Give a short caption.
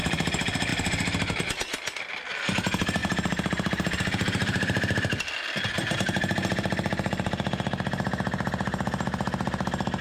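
Jackhammer chisel hammering rapidly into a concrete porch slab, breaking it up. It stops briefly several times between runs.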